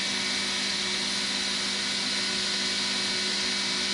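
Steady hum and hiss of a powered-up Miyano CNC lathe standing idle, with a constant low tone.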